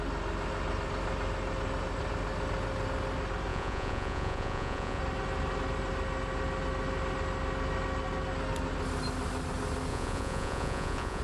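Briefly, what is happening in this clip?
Tow truck engine running steadily.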